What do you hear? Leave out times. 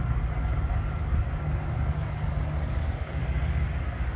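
Diesel engines of big-rig semi trucks rumbling as a line of them drives past one after another.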